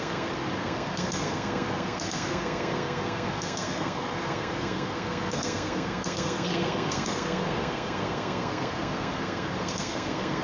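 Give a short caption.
Computer mouse buttons clicking through on-screen menu settings: about nine single sharp clicks at uneven intervals, over a steady low hum.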